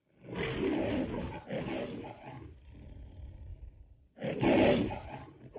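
The lion roar of the Metro-Goldwyn-Mayer logo: a lion roars twice in quick succession about half a second in, rumbles more quietly, then gives a third, loudest roar near the end, which trails off.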